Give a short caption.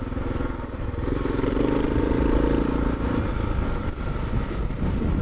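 Dirt bike engine running under way over a rough, rutted dirt track, its revs rising and falling as the rider works the throttle.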